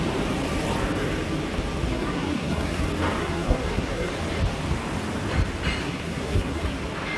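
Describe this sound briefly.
A rail vehicle running on its track: a steady, loud rumble with rail clatter.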